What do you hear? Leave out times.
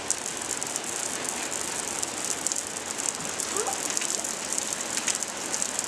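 Steady rain falling on a wooden deck and lawn: an even, unbroken hiss.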